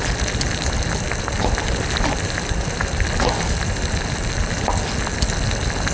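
A steady sizzle-like hiss with four sharp knocks of a kitchen knife on a wooden cutting board, spread one to two seconds apart.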